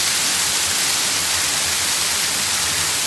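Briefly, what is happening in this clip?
Small waterfall splashing over shale ledges into a pool, a steady rushing hiss that slowly fades.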